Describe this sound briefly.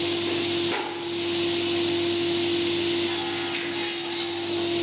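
Sliding table panel saw running at full speed, a steady whining hum over a constant rushing noise, as a white-faced board sheet is fed into the blade.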